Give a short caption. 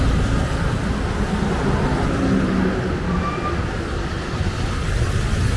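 Street traffic: a steady rumble of passing motor vehicles.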